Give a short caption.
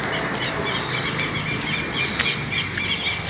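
Birds chirping.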